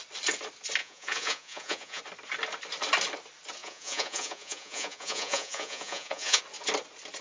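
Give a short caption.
Small diecast metal parts clinking against each other and the side of a plastic tub as they are handled and scrubbed in liquid paint stripper.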